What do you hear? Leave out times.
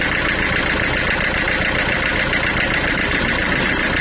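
Band sawmill running steadily with no cut in progress. Its drive and spinning blade make a continuous sound with a rapid, even pulsing.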